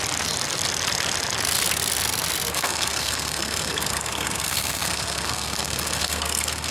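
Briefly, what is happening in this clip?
Someone working on an upturned Bonanza-style bicycle: a few sharp metallic clicks and ticks from the bike and tools.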